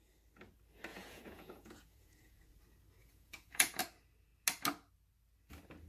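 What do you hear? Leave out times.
Handling noises from the plastic body and corrugated hose of a switched-off Dirt Devil Featherlite upright vacuum: irregular rubbing and scraping with a few sharp clicks.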